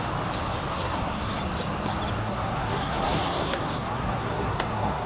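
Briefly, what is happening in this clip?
Footsteps of someone walking on a paved stone path, over a steady low hum and outdoor background noise, with scattered faint clicks.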